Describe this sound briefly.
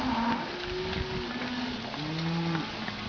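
A herd of beef cattle on the move, mooing repeatedly. Several animals call one after another, some calls overlapping.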